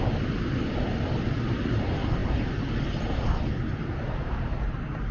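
Wind blowing across the microphone, a steady low rumble with a faint hiss above it.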